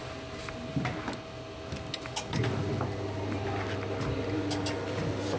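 Several sharp clicks of buttons being pressed on a Crestron MPC-M25 wall control panel. About two and a half seconds in, a steady low machine hum starts and runs on.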